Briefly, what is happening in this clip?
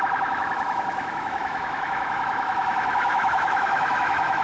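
UK police car sirens.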